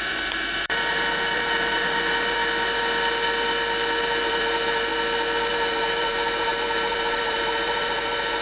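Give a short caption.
Small CNC engraving machine running while it engraves.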